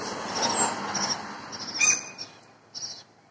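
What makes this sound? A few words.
gull chick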